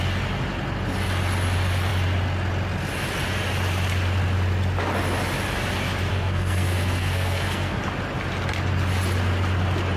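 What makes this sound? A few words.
boom lift engine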